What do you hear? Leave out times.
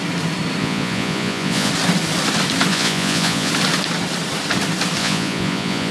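Central vacuum leaf-disposal system sucking cut tomato leaves out of a leaf cart through a large pipe: a steady rush of air over a constant low hum, with irregular rattling and rustling as bunches of leaves are drawn in.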